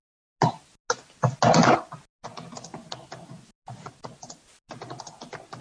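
Typing on a computer keyboard: a few louder keystrokes in the first two seconds, then a run of faint, quick key clicks.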